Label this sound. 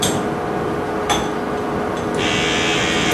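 pipette controller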